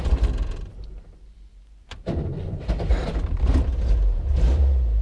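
Vehicle engine running with a low rumble that drops away briefly about a second in. A sharp click follows a little after two seconds, then the engine runs again and grows louder near the end.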